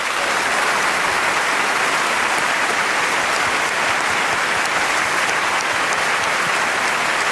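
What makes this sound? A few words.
audience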